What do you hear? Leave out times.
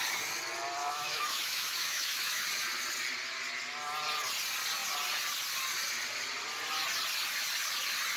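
Several MotoGP bikes' four-cylinder racing engines accelerating hard past the grandstand, one after another. Each engine's pitch climbs steeply, drops at each upshift and climbs again.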